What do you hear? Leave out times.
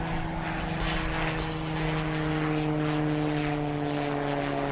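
Propeller airplane flying over, loud.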